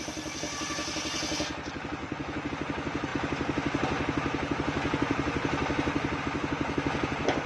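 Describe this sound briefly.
Engine-driven homemade circular sawmill running steadily while its blade rips a coconut-wood log lengthwise.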